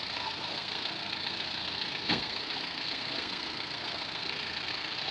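Mitsubishi Fuso Canter dump truck's diesel engine running steadily at low speed as the truck passes close by, with a single sharp knock partway through.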